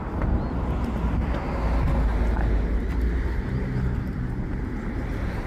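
A vehicle passing on the road, growing louder to a peak about one and a half seconds in and then fading away.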